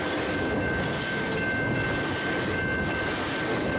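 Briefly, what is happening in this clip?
Double-stack intermodal container cars of a freight train rolling past close by.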